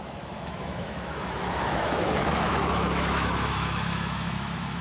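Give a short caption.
A motor vehicle passing by.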